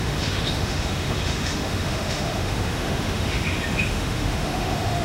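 Bird calls over a steady low background noise: a handful of short, high chirps spread through the middle, and fainter, lower drawn-out calls near the start, the middle and the end.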